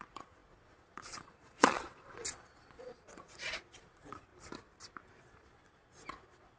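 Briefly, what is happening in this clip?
Tennis balls struck by rackets and bouncing on a hard court.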